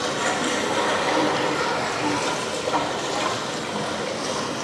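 Steady rush of running water in an aquarium pool, an even hiss with no single splashes standing out.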